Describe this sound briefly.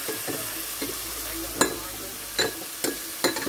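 Thick tomato and onion stew sizzling in a metal pot while a metal spoon stirs it. The spoon scrapes and knocks against the pot in irregular sharp clicks over a steady frying hiss.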